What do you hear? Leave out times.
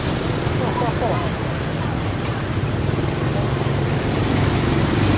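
Street traffic: motorbike and car engines running and passing, with people's voices in the background.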